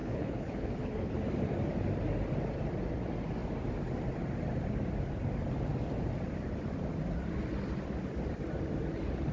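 Steady low rumble of traffic on a busy city street.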